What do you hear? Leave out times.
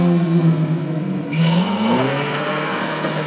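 Toyota pickup's 20R four-cylinder engine through a Flowmaster exhaust, revving and accelerating hard again and again, its pitch climbing and dropping each time.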